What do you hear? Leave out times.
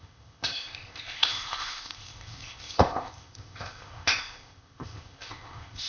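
A few clinks and knocks of dishes and utensils on a kitchen counter.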